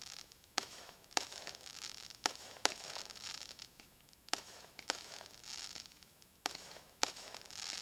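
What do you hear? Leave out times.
Aerial fireworks display.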